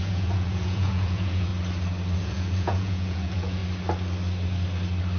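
A wooden spatula stirring grated paneer through thick masala in a non-stick kadhai, knocking lightly against the pan a couple of times. Under it a steady low hum, louder than the stirring.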